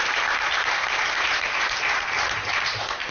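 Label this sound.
audience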